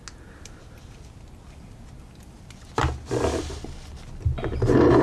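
Brass lock plug being handled and set down in a plastic tray: a sharp click a little after halfway, then two short stretches of rubbing and scraping.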